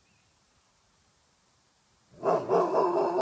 Irish wolfhound & Finnish hound barking at Pukinmäki dog park in Helsinki. Phone recording, slightly RX:d.
bark, barking